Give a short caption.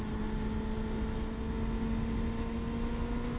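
Kawasaki Ninja ZX-6R inline-four engine pulling hard as the bike accelerates, heard over steady wind noise. Its pitch climbs slowly.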